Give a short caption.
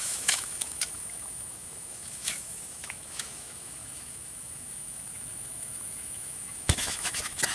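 A steady, high-pitched insect drone.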